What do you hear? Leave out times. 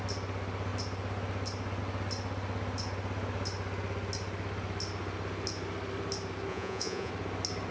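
Suzuki Let's 5 scooter's 49cc fuel-injected single-cylinder four-stroke idling steadily.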